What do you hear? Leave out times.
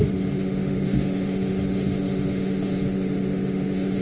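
Paint spray gun hissing in short repeated bursts as the trigger is pulled, spraying paint onto brake calipers, over a steady low hum.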